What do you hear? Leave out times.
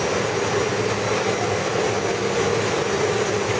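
MAN Roland 300-series sheetfed offset printing press running, a loud steady mechanical drone and hiss with no clear beat.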